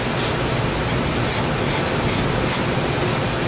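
Pencil sketching on a small paper card: a run of about eight short scratching strokes, roughly two a second.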